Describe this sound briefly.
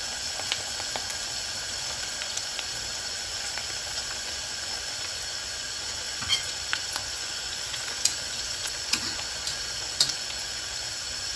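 Dough sticks deep-frying in hot oil in a pot, sizzling steadily with scattered pops and crackles. A few sharp clicks stand out.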